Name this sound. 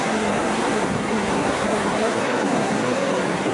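train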